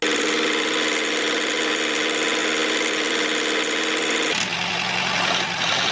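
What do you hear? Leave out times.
Small electric motor of a homemade model tractor running with a steady buzzing whine.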